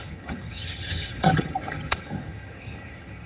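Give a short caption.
A monkey handling a plastic water bottle.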